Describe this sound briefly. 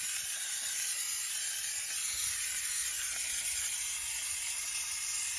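Steam cleaner jetting steam from its nozzle.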